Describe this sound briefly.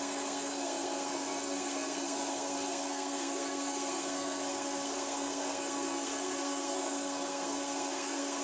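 Router spindle motors of an MFX9512-4A four-spindle copy milling machine running at full speed: a loud, steady whine.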